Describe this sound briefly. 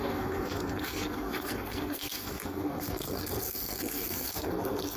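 Lettuce leaves and plastic cling film rustling and crinkling as hands press the leaves onto a slice of bread, with a few soft taps.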